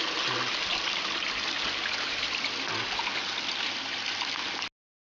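Water running and trickling steadily through an IBC-tote aquaponics system, with a few faint splashes. It cuts off abruptly about four and a half seconds in.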